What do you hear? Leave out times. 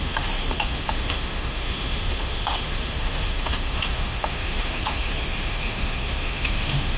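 Night jungle insects singing: a steady high-pitched buzz with a fainter steady whine under it and stretches of pulsed trilling. Over it come scattered light clicks and clinks of cookware being handled at a small gas stove.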